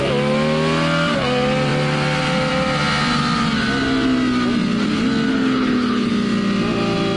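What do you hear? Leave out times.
Ducati Panigale V4S's V4 engine at track speed, heard from the bike itself, revving hard. Its pitch climbs and falls with the throttle through the corners, with a few sharp drops as the throttle is closed.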